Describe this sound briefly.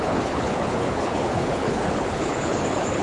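A steady, even rushing noise.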